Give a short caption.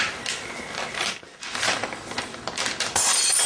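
Paper rustling and crackling.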